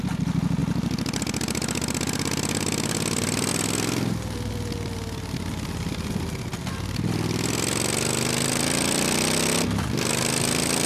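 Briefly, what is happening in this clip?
Triumph Street Scrambler's 900 cc parallel-twin engine under way.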